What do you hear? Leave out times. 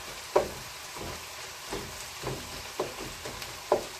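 Onion, garlic and chilli sizzling in oil in a nonstick wok while a wooden spatula stirs them, with frequent sharp knocks of the utensils against the pan.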